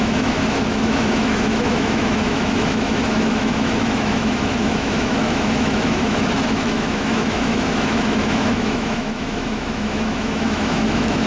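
Steady drone and rumble inside a moving London bus, engine and road noise with a strong low hum. The rumble deepens and grows near the end.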